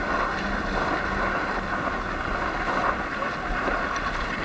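Sur-Ron Light Bee electric dirt bike being ridden through soft sand: a steady hum of motor and tyres mixed with wind on the microphone.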